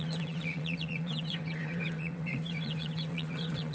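A brood of young chickens peeping: many short, high cheeps overlapping without pause. A steady low hum runs underneath.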